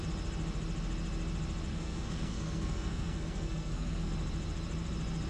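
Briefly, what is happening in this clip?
Helicopter in flight, heard from on board: a steady, loud drone of turbine and rotor noise with a low, regular throb from the blades.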